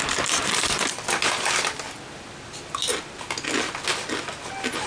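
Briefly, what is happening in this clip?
Scissors cutting open a crinkly foil chip bag.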